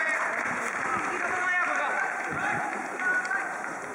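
Indistinct voices of rugby players and onlookers calling out in short, scattered shouts, with no clear words.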